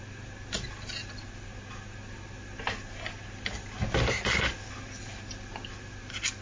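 Small clicks and taps of a soldering iron and a flux tube being handled on a repair mat, with a louder pair of knocks about four seconds in, over a faint steady low hum.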